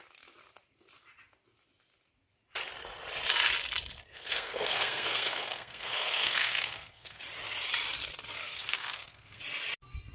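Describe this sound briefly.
Dried chickpeas and white beans rattling on metal.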